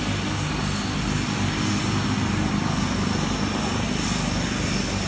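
Turbine aircraft engines running close by: a steady high turbine whine over a low, pulsing propeller and rotor drone.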